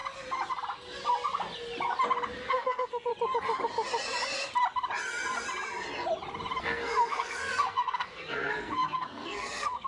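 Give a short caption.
Domestic tom turkey gobbling in several loud, warbling bursts, with other farmyard fowl clucking and calling steadily around it.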